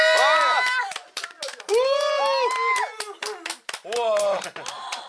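Several people exclaiming in delight and clapping their hands, a quick run of claps between long drawn-out cries of excitement.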